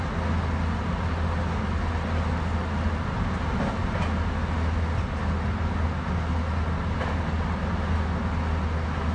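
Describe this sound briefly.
Running noise heard aboard a JR West 223 series 1000-subseries electric train fitted with a Hitachi first-generation IGBT inverter, travelling at steady speed: a continuous low rumble of wheels on the rails with a faint steady hum above it.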